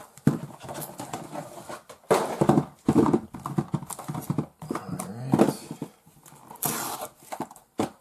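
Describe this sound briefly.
Small cardboard booster packs being handled, slid and set down on a table one after another: a run of irregular taps, knocks and scuffs, with a few heavier thuds.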